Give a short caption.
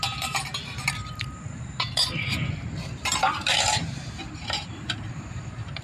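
Metal spoon clinking and scraping against a bowl while noodles are eaten: irregular light clinks.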